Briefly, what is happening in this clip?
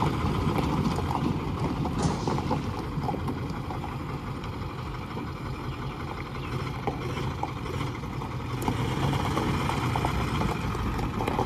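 Ford F-450 dually pickup's engine running as the truck drives slowly around a gravel lot, with scattered crunching clicks.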